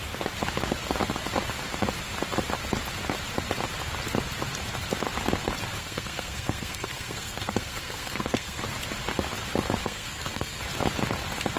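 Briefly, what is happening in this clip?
Heavy rain falling steadily.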